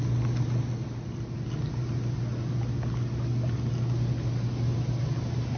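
Hot tub jets running: a steady low pump-motor hum under the rushing and bubbling of churned water.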